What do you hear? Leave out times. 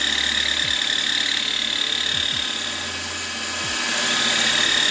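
Grinding stone spinning in a metal lathe's chuck, grinding the cutting edge of a two-flute end mill.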